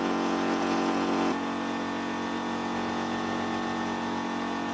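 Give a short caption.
New Warrior high-pressure air compressor running steadily while it pumps a carbon-fibre air tank up from about 190 toward 285 bar.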